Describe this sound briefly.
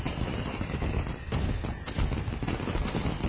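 Fireworks display: a dense, continuous barrage of bangs and crackling, with a faint whistle now and then.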